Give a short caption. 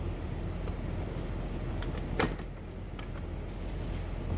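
Scattered clicks, rattles and knocks of plastic and metal parts being worked loose as a BMW X7 rear door blind assembly, with its guide rail and motor, is unclipped and lifted out of the door, over a steady low hum.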